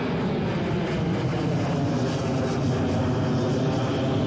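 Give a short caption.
Boeing 737 jet airliner passing low overhead.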